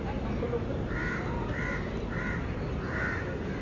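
A crow cawing four times, starting about a second in, over a steady low background rumble.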